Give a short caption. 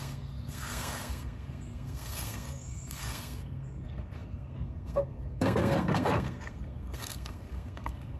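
Dry pine needles rustling and crackling in a series of handfuls as they are gathered and worked by hand into a tinder bundle.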